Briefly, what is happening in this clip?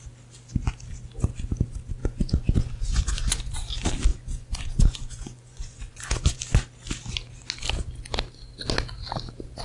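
A glass Burberry perfume bottle and its cap handled close to a microphone: irregular taps, clicks and scratching of nails and cap on the glass.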